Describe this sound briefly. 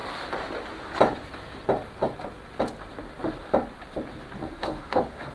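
A damp natural sponge dabbed against a painted sample board on an easel.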